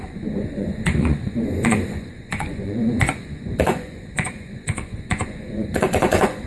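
Keys of a new Razer BlackWidow Chroma mechanical keyboard being pressed by hand: scattered single key clicks, then a quick run of presses about six seconds in.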